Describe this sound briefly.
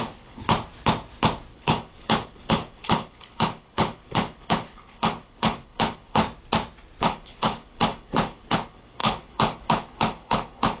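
Tok sen massage.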